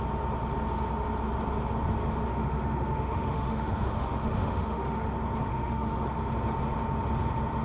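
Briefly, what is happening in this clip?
Rear-mounted Leyland 680 diesel engine of a double-decker bus, heard from the back seat inside the bus as it runs along at a steady pace.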